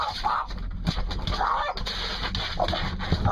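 Dog snarling and snapping at a moving rear windshield wiper in short noisy bursts, about five in all, with sharp knocks against the glass.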